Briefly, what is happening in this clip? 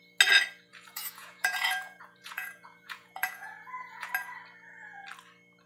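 Metal spoon and fork clinking and scraping against a ceramic plate while eating.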